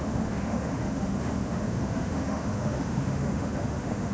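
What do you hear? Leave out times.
Steady low rumble of distant vehicle engines, with no single sound standing out.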